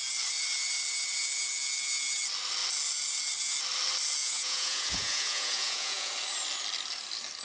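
Angle grinder cutting the head off the locator bolt on a steel leaf-spring pack. It starts abruptly and runs steadily with a high whine, then winds down with a falling whine near the end.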